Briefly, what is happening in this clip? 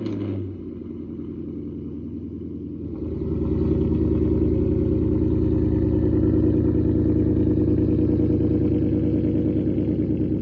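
Ford Mustang GT's 5.0 Coyote V8, with muffler delete and X-pipe, on a cold start: it fires with a loud rev flare and settles to a steady fast idle.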